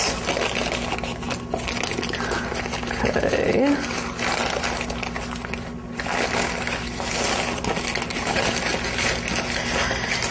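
Parchment paper crinkling and rustling in irregular crackles as hands crumple and press it down over pie dough in a pan, then begin lifting it off.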